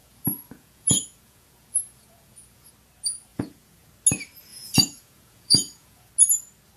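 Hot wood-burning pen tip burning into a pine round, the sap in the wood popping and crackling as it flares up: a dozen or so sharp pops at irregular intervals, many with a brief high chirp.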